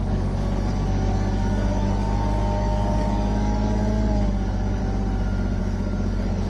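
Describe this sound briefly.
Kioti compact tractor's diesel engine running steadily under load while pulling a plow through the soil, with a higher whine over the engine hum that shifts slightly in pitch a few times.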